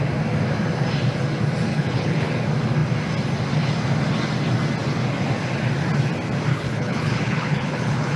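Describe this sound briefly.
Saab JAS-39E Gripen fighters taxiing, their jet engines running steadily.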